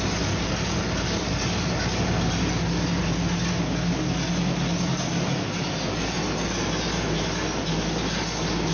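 Small-block Chevrolet 427 V8 running steadily on an engine dyno: a loud, even drone that holds one speed, with no revving.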